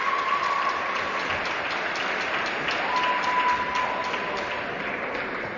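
Audience applause, many hands clapping, fading toward the end. A steady high tone sounds over it twice, at the start and again around the middle.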